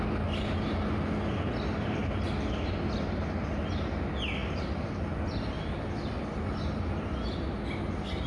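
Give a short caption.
THN-class diesel multiple unit pulling away, its diesel engines and running gear giving a steady low drone that fades steadily as the train recedes.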